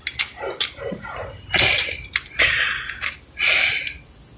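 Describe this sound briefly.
Small metal parts and tools clinking and clicking as they are handled, with some rustling and an occasional dull thump.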